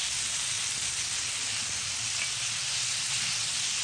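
Pork fillet medallions sizzling on a hot steel fire plate (plancha), a steady frying hiss.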